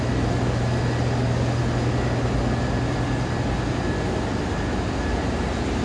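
Steady low machine hum with an even rush of air from commercial kitchen ventilation and refrigeration equipment running.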